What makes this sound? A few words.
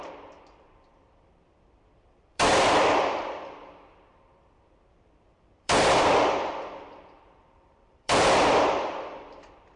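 pistol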